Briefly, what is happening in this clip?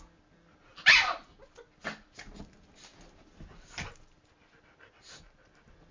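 Dogs play-fighting.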